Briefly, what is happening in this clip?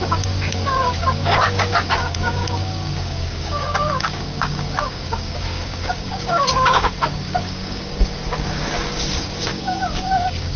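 Rooster clucking in short calls now and then while it is handled.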